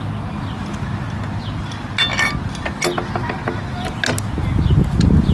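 Cantilever patio umbrella hinge parts being handled and fitted together: three short sharp clicks of plastic and metal pieces knocking into place, then a low rustle of handling near the end.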